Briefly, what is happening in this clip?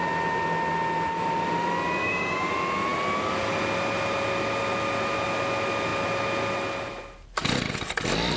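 Cordless HART 40V brushless backpack leaf blower whining steadily at full throttle, its pitch rising slightly.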